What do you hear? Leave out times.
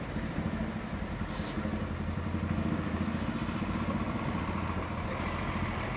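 Hino Ranger tanker truck's diesel engine running as it rolls slowly past, tyres churning through shallow floodwater with a rising hiss of water.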